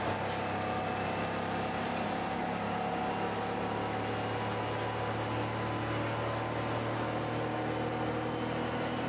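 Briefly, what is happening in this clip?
GM TDH-5303 transit bus's Detroit Diesel two-stroke engine running as the bus drives.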